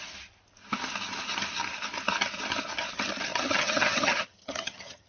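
Wire whisk stirring a thick batter of glutinous rice flour and coconut milk in a plastic bowl, a wet scraping and churning sound. It starts about a second in, breaks off briefly, and picks up again near the end.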